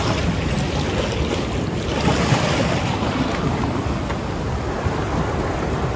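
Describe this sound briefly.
Sea surf washing and swirling over rocks.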